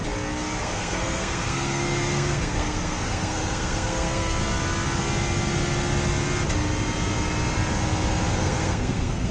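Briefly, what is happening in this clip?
Lamborghini Huracán Super Trofeo EVO2's V10 engine heard from inside the cockpit, held flat out in fifth gear.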